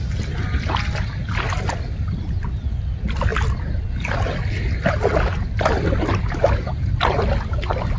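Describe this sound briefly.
Sea water sloshing and splashing in short irregular bursts as a person wades into calm shallow water, over a steady low rumble.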